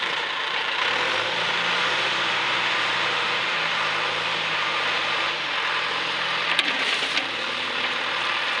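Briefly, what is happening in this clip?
John Deere 310E loader backhoe's four-cylinder diesel engine running as the machine drives.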